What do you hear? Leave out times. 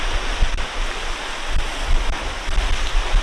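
Wind buffeting the microphone in gusts over the steady wash of surf against jetty rocks.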